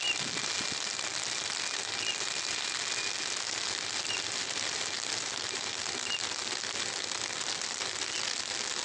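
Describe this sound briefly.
Heavy rain hissing steadily.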